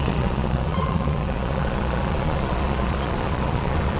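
Go-kart running, heard as a loud, steady low rumble.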